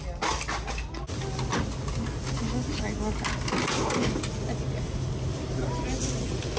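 Shop background with a steady low hum and scattered sharp clicks and knocks of items being handled at a checkout counter, most of them in a cluster about three and a half to four seconds in.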